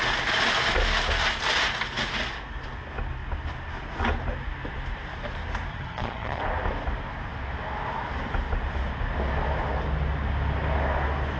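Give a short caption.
A cardboard product box and its packing being opened and handled.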